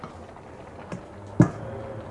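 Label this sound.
boiling pot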